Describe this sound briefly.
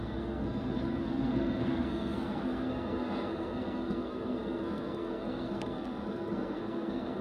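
A BNSF intermodal freight train and a silver passenger train rolling past together, making a steady rumble of wheels on rails with a low, even drone through it.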